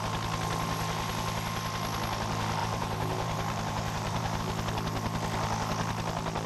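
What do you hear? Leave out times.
Bell UH-1 Iroquois "Huey" helicopter running at high power for take-off: the turboshaft whine over the fast, steady beat of its two-blade main rotor.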